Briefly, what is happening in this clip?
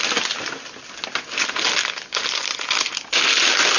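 A fast-food paper bag and a burger's paper wrapper being opened, crinkling and rustling.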